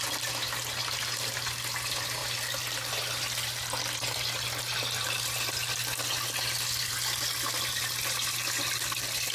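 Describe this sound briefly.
Homemade vortex water fountain running: a steady trickling rush of water swirling and draining through the centre hole of the glass cylinder into the sump basin below.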